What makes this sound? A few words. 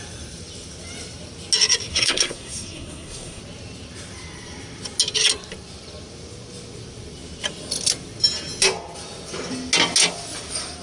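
metal tools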